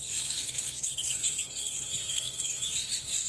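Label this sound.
hair clipper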